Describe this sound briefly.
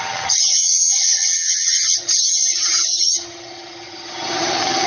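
Paint spray gun hissing as it lays epoxy primer over bare metal.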